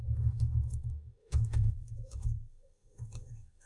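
Computer keyboard typing: a few separate keystroke clicks, the sharpest about one and a half seconds in and just before the end, over a low background hum.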